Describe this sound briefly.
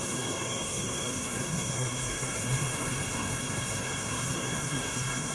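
Steady electrical hum from an ultrasonic test setup in a water tank.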